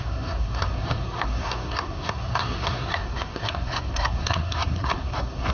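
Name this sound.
bolt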